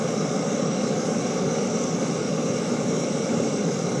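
Gas-canister camping stove burning under a pot, a steady even hiss.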